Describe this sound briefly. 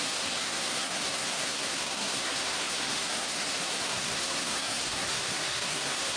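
Mountain waterfall plunging into a rock pool: a loud, steady rush of falling water.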